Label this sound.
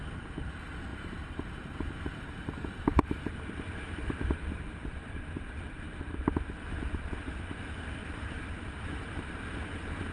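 wind noise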